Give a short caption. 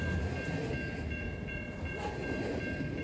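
Double-stack intermodal well cars rolling past close by: a steady low rumble of steel wheels on rail, with a steady high-pitched whine over it.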